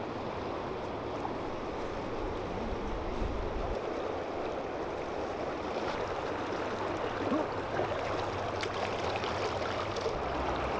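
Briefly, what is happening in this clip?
Fast-flowing river rushing steadily, with splashing from hands working in the shallows.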